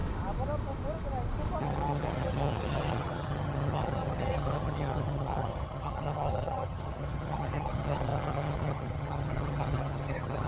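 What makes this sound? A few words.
motorcycle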